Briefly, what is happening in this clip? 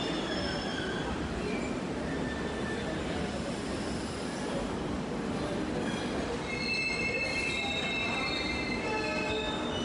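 Passenger coaches of an Indian Railways express rolling slowly past as the train departs, their wheels squealing in high, wavering screeches over a low steady rumble.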